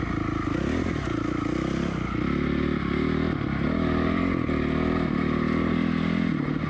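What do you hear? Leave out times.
2006 Honda CRF450R's single-cylinder four-stroke engine running as the dirt bike is ridden, its pitch repeatedly rising and falling with throttle and gear changes.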